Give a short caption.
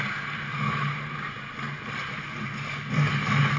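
Ice hockey rink ambience.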